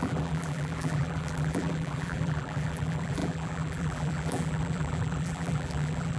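A few sharp ticks at irregular intervals as a vinyl stencil is picked and peeled by hand off a Plasti Dip-coated car panel with a snap-off utility knife at hand, over a steady low hum.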